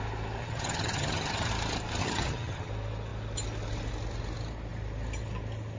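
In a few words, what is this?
tractor engine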